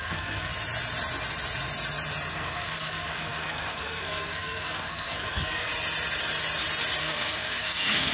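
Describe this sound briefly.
Fat dripping from rotisserie-cooked sirloin onto a gas grill's flames: a steady hiss.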